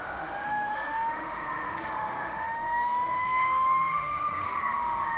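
Fire truck siren sounding a long wail, held high with its pitch drifting slowly up and down.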